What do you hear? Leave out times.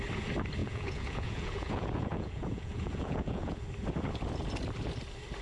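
Wind buffeting the microphone while a gravel bike on 38 mm tyres rides fast over dirt, with a steady hum underneath.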